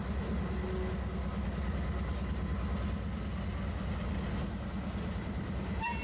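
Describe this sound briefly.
Freight train of tank cars and open-top gondolas rolling past close by: loud, steady wheel and car noise that runs on without a break.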